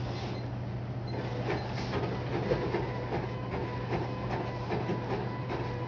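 An order printer buzzing and clicking as it prints, starting about one and a half seconds in and running for about four seconds, over a steady low hum.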